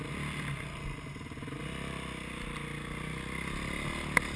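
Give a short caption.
Dirt bike engines running and revving, their pitch rising and falling as the bikes ride along the trail.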